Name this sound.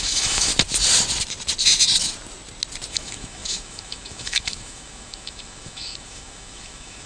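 rustling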